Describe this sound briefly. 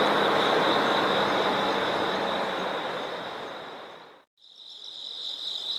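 Crickets chirping in a steady night chorus, a fast pulsing trill held at one high pitch.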